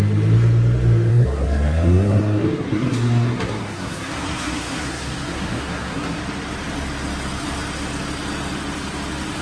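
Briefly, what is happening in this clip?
Nissan GT-R's twin-turbo V6 idling loudly.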